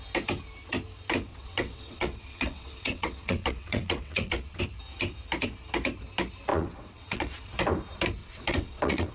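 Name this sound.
hammer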